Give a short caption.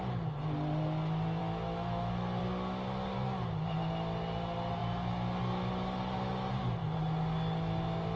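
Porsche GT3's flat-six engine accelerating hard out of a corner and down a straight, heard from inside the race car.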